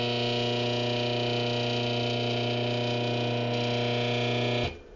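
Old capacitorless electric motor from a drill, rusty cast housing, running on mains power with a loud, steady electrical hum and buzz; a bit noisy, but it still works. The hum cuts off suddenly near the end as the motor is switched off.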